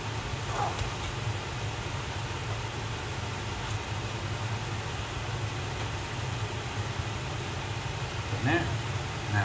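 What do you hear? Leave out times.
Yakisoba noodles and vegetables sizzling in a wok as they are stir-fried with a spatula, over a steady low fan hum. A couple of light spatula taps against the pan.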